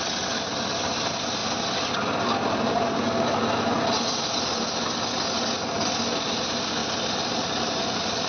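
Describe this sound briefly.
A homemade circular saw bench ripping a log lengthwise, the big blade cutting steadily through the wood.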